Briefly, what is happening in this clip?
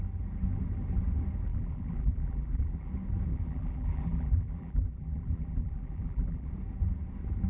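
Steady wind buffeting a moving bicycle's camera microphone, a loud low rumble mixed with road and tyre noise.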